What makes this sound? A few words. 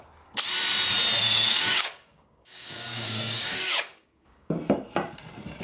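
drill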